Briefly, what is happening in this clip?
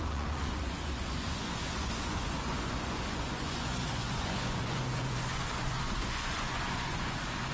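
Road traffic on a rain-wet city street: cars and city buses passing, their tyres hissing on the wet road over engine noise. The noise is steady.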